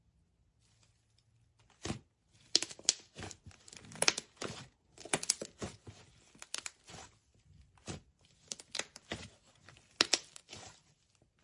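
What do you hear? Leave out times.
Hands squeezing, kneading and pulling apart a white, fluffy slime, which gives quick crisp crackles and tearing sounds in irregular clusters.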